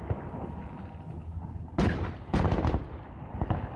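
Fireworks shells bursting in the air: two loud bursts about half a second apart, about two seconds in, then a quick run of sharp crackles near the end.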